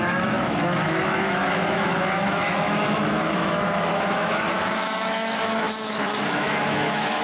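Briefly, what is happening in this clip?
Several IMCA Sport Compact race cars' four-cylinder engines running at once on a dirt oval, their pitches overlapping and rising and falling as they rev and ease off, over a steady low drone.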